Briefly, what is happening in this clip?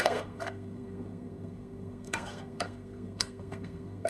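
A utensil knocking and scraping against a pot while potatoes are mashed with milk: about seven or eight sharp, irregular knocks, over a faint steady low hum.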